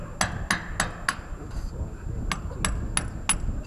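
Hand hammer striking in two quick runs, five blows and then four, about three a second, each a sharp crack.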